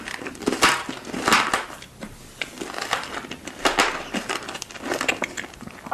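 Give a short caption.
Close-miked ASMR mouth sounds of eating a hard Chupa Chups lollipop: wet sucking, smacking and crunching in irregular, loud clicks.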